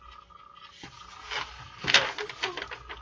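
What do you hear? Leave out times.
Pages of a picture book being turned and handled.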